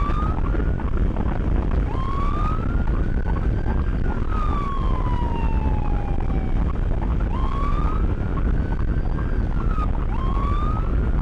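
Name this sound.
siren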